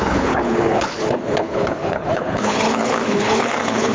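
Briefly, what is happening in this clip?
Car engines revving hard.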